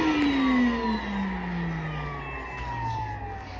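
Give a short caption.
Shark Lift-Away upright vacuum cleaner running.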